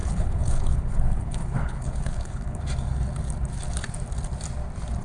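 A bare hand mashing and squeezing boiled pumpkin mixed with gram flour and spices in a stainless steel bowl: soft wet squishing with irregular small crackles and clicks.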